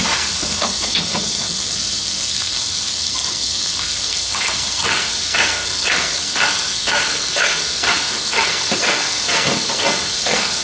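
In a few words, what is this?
hand tool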